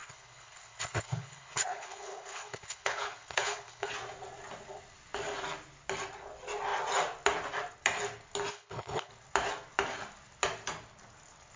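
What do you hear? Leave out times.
Steel spoon stirring thick tomato sauce in a nonstick pan.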